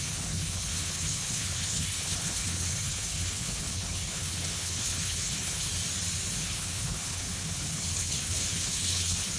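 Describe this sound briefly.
Compressed-air paint spray gun hissing steadily as it lays a coat of base colour, over a steady low hum from the spray booth.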